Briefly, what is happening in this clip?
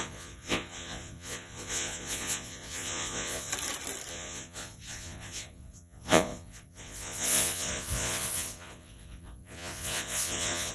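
Paper and plastic packaging crinkling and rustling as a box is opened and the contents unwrapped, with a few sharp clicks and knocks.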